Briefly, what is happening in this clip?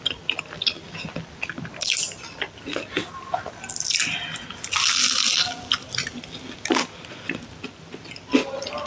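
A person chewing and biting into a pastry close to the microphone: soft crunches and mouth noises come in scattered short bursts.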